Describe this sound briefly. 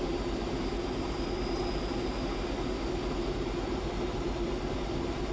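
Diamond HK36 Super Dimona motor glider's piston engine and propeller running steadily at a constant note, with a thin high whine that comes and goes.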